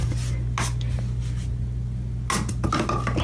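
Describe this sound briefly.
Scattered light taps and knocks echoing in a bathtub, a dozen or so, some in quick clusters.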